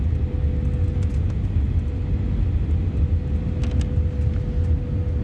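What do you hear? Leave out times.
Airbus A319 cabin noise on final approach, heard from a window seat over the wing: a steady low rumble of engines and airflow with a steady droning tone.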